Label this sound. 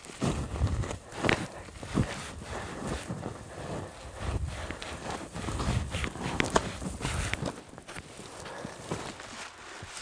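footsteps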